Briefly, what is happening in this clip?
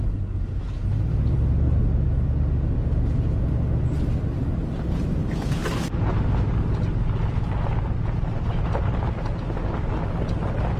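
Toyota LandCruiser 100 Series four-wheel drive running as it drives, a steady low engine drone with rumble.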